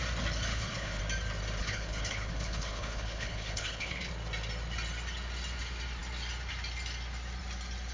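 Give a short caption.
John Deere 6330 tractor's diesel engine running steadily under load as it pulls an Akpil field cultivator, with the rattle and scrape of the spring tines and rollers working through stony soil.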